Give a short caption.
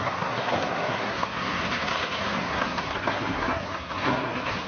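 Car driving fast along a dirt road.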